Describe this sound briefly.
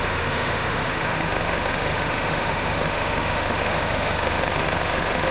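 Case IH JXU 105 tractor's diesel engine running steadily as its rear-mounted homemade crane lifts a jumbo bag.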